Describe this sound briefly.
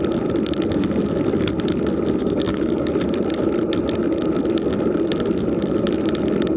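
Road bike rolling up a rough asphalt climb, heard through a camera mounted on the bike: a steady rumble of tyre and road noise with many small clicks and rattles.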